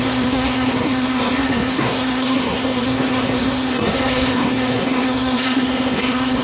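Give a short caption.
Steady electrical or mechanical hum of a running machine.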